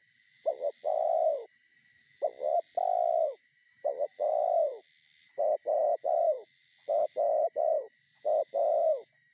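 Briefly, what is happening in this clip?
Spotted dove cooing close by.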